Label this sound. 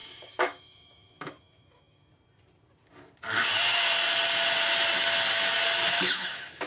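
miter saw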